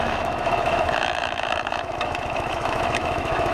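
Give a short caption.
Small engine on a rail vehicle running steadily.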